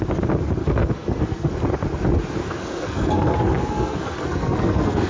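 Typhoon-force wind gusting hard and buffeting the phone's microphone, with scattered knocks and rattles and a brief thin tone a little over halfway through.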